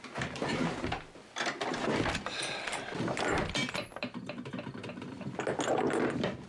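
A wooden dresser drawer being pulled open and rummaged through, with small glass bottles clinking and knocking together inside it. The loudest knocks come about halfway through and again near the end.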